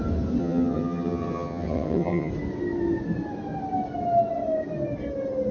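Whine of a Proterra Catalyst E2 battery-electric bus's UQM traction motor, heard from inside the cabin: several tones falling slowly in pitch as the bus slows, over low road rumble.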